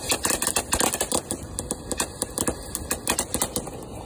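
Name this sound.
firework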